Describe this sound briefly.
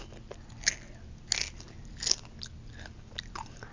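Crunching and chewing of Flamin' Hot Nacho Doritos tortilla chips.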